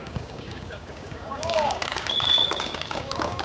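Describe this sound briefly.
Football players' shouts on an outdoor pitch.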